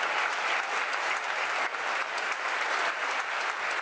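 A large audience applauding, a steady mass of clapping.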